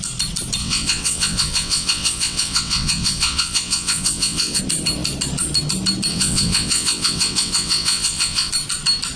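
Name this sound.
clock ticking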